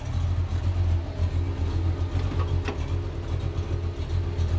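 Car engine idling steadily with a deep even hum. A single short click sounds about two and a half seconds in.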